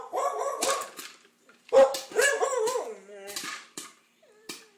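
A Wheaten terrier barking and yelping in agitation at a running popcorn popper: two long runs of rapid, pitched yelps, the second sliding down into a falling whine, then a fainter whimper near the end.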